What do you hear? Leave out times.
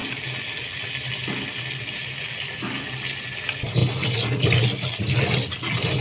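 Tap water running into a plastic bowl of cauliflower florets.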